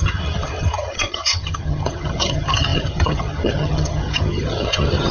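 Close-miked eating sounds from a man eating fried fish head by hand: wet chewing, lip smacking and finger sucking, with scattered sharp clicks. Two loud sharp cracks come close together about a second in, over a steady low hum.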